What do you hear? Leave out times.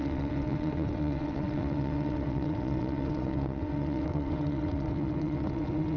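Suzuki GSX-R sportbike's engine running at a steady cruising speed, holding one even note, with wind rushing over the microphone.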